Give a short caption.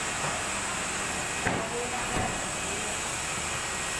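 Steady hissing noise at an even level.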